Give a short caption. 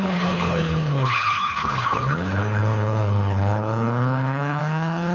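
Rally cars at full race pace on a tarmac stage, one after another. Their engines rev high and drop again and again through gear changes and braking.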